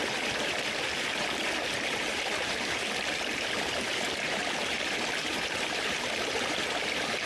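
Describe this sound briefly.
Small rocky stream trickling and splashing in a little cascade between boulders into a shallow pool: a steady, unbroken flow of water.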